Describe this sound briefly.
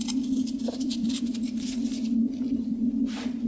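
Kitchen knife peeling the skin off a taro root: a run of faint, short scrapes.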